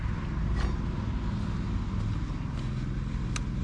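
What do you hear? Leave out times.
MRF 140 RC-Z pit bike's single-cylinder four-stroke engine idling steadily, freshly refilled with oil.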